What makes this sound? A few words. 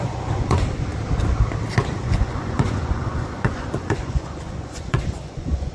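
motor vehicle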